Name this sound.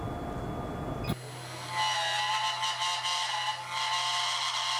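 hammer and chisel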